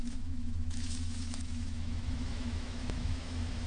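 Strong gusting wind, a rushing hiss that surges and flickers over a deep, steady low drone, slowly dying down.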